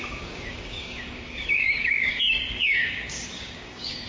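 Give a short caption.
Small birds chirping in quick bursts of short, high notes, over a faint steady outdoor background.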